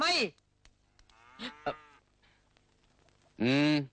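A man's voice shouting short, loud, drawn-out calls: one just after the start, a fainter pair in the middle, and a loud one near the end.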